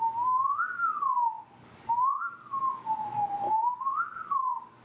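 A man whistling a slow, wandering tune in one clear tone that rises and falls, with a short break for breath about two seconds in.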